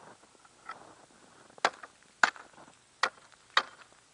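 Hatchet chopping at ice: five sharp blows about two-thirds of a second apart, starting about one and a half seconds in.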